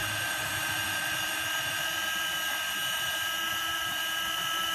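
Craftsman C3 19.2-volt 5½-inch cordless trim saw running free with no load, its motor and blade making a steady high whine. The saw has been freshly re-greased and seems to be running a little better.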